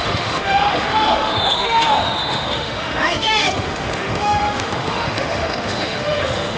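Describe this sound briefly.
Basketball game sounds echoing in a large gym: a ball dribbled and bouncing on the court, sneakers squeaking.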